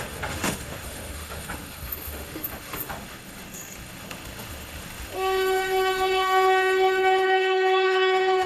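Low vehicle rumble with a few sharp knocks, then a long, loud, steady horn blast starting about five seconds in and cutting off near the end.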